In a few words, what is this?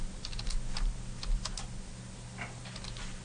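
keyboard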